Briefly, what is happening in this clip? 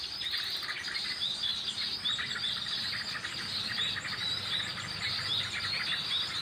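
Small birds chirping and calling in a dense, continuous stream over a steady high insect drone.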